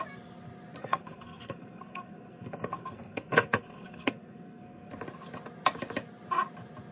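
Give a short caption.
Knife cutting cooked lamb chops on a wooden cutting board while metal tongs click and lift the pieces into a glass bowl: irregular knocks and taps throughout, over a faint steady hum.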